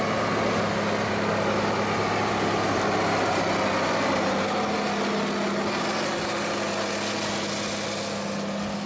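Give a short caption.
Case IH Magnum 335 tractor's diesel engine running steadily under load as it pulls a reversible plough.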